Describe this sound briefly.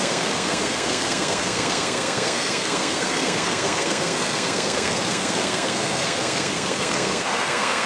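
Fish bubbling and sizzling in a clay pot.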